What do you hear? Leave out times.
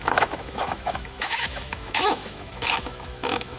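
Plastic zip tie being ratcheted tight around a wiring harness: five short zips.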